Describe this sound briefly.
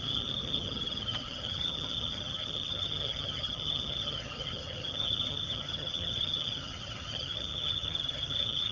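Outdoor background.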